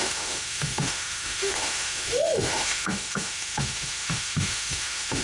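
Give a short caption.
Minced garlic and ginger sizzling in hot oil in a wok, with a steady hiss, while a cooking spoon stirs them and knocks and scrapes against the pan again and again.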